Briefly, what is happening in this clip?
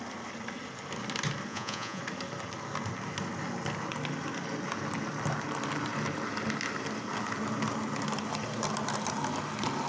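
A model diesel locomotive running along the track.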